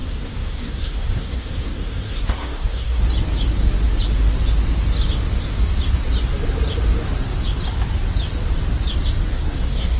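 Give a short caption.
Chopped broccoli and green beans sizzling in oil in a frying pan: a steady hiss dotted with many small, quick crackles, over a low steady hum.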